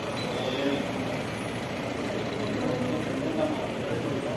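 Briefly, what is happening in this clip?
An SUV driving slowly past along a narrow street, its engine running steadily, with people's voices talking in the background.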